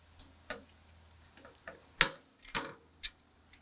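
Small metal parts of a grid heater kit (a bolt, washers and a bus bar) clicking and knocking against the intake heater plate as they are fitted by hand: several light, irregular clicks, with two louder knocks a little past halfway. A low steady hum runs underneath.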